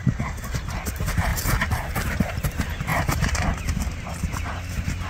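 Hoofbeats of a ridden overo horse cantering on grass turf, a steady run of soft thuds.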